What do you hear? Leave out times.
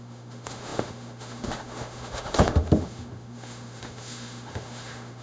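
A cat leaping at a swung fabric pop-up tunnel and landing on a wooden floor: rustling fabric, scratching claws and a few thumps.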